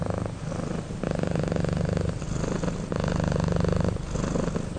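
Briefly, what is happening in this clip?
Domestic cat purring softly and continuously.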